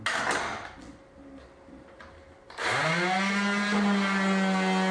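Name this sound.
sander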